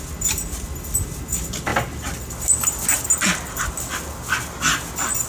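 A dog giving faint whimpers and short, scattered yips and huffs as it jumps and snaps at soap bubbles. The sounds are strung out from about one and a half seconds in.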